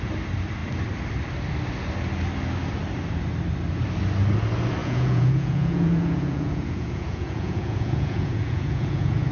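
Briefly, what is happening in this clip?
Road traffic crossing the tracks on a wet road: car and pickup engines with tyre hiss on the wet pavement, swelling and fading as vehicles pass.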